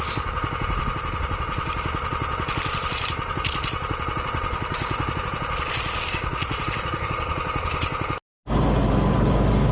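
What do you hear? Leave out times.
Paving equipment engines running steadily.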